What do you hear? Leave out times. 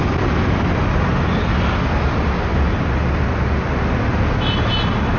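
Twin-engine jet airliner's engines at takeoff power through the takeoff roll and climb-out, a steady rushing noise with a deep rumble underneath.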